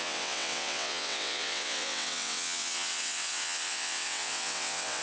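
Scania K230UB single-deck bus pulling away, its engine noise buried under a loud, steady hiss that swells about three seconds in.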